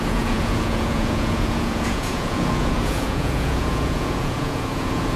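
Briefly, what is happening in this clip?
Two large-format inkjet banner printers running: a steady mechanical hum, with faint swishes now and then as the print-head carriages travel.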